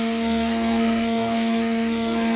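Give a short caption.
Pressure washer running steadily: a constant motor-and-pump hum with the hiss of the high-pressure water jet blasting black algae off a concrete floor.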